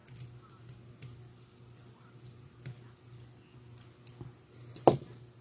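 Light plastic and metal clicks and taps from handling a Kato N scale D51 locomotive's chassis by hand, with one sharper click a little after four and a half seconds in.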